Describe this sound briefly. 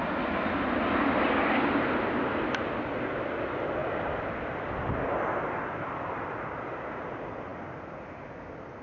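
Jet noise from a Boeing 787 Dreamliner's two turbofan engines as the airliner passes low overhead and flies away.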